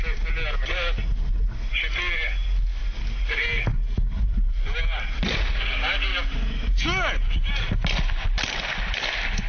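Men shouting commands during a tactical assault drill, broken by several sharp gunshot cracks from rifles. A loud yell rises and falls about seven seconds in. A steady low rumble runs underneath, typical of wind on a helmet-mounted camera.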